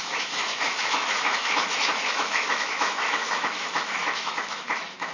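Audience applauding, a dense patter of many hands clapping that starts at once and dies away near the end.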